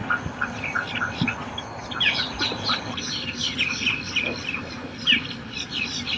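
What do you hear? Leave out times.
Several birds chirping and calling.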